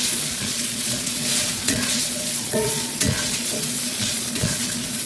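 Sliced bell peppers sizzling in a cast iron skillet as a spatula stirs them, with a few light scrapes and taps against the pan between about one and a half and three seconds in.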